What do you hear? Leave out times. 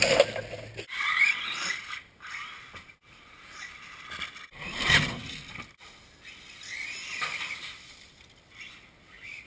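Electric radio-controlled car driving on dirt, its motor giving short whines that rise and fall in pitch as it speeds up and slows several times.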